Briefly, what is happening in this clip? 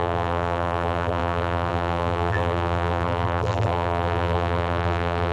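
Steady engine noise on an airport flightline as a Boeing 787 is towed past: a constant low hum under an even rushing noise.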